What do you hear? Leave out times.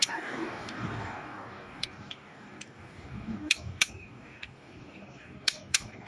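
Long-handled wrench on an extension bar tightening bolts on an engine block with the crankshaft fitted: sharp metallic clicks, several of them in pairs, over a steady workshop hum.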